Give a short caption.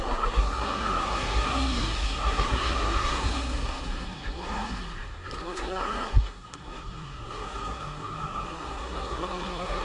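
Onboard sound of a Formula Student race car's engine at speed, its note climbing and falling again and again as it accelerates and lifts through a string of corners.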